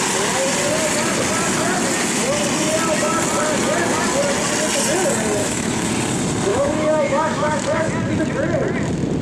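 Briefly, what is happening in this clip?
Racing kart engines running flat out on track, a steady buzzing drone mixed with wind noise.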